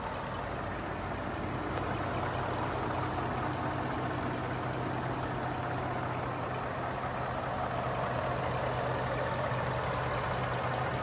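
The 2018 Ford F-150's 5.0L V8 idling steadily under the open hood.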